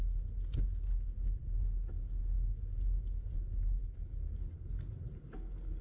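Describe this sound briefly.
Wind buffeting the camera microphone while moving along the street: a steady low rumble that swells and dips, with a few faint clicks.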